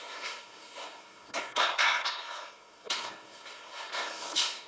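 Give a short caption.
Irregular metallic clanks, knocks and rattles from a gear-driven wall plastering machine's steel mast and frame.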